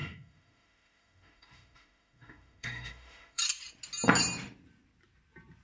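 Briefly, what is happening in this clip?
Steel wrench and nuts clinking and knocking against a cylinder head.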